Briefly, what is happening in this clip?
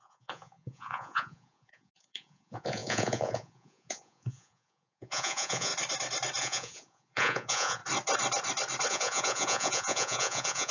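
Pen scribbling rapidly back and forth on paper to colour in a drawing.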